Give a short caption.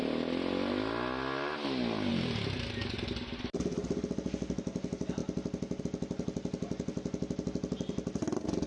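TVS Apache RTR 200 single-cylinder engine running through aftermarket exhaust silencers: idling.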